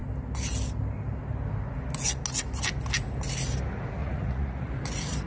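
Several short scraping and rubbing strokes of a kitchen utensil working food, in uneven bunches, over a steady low rumble.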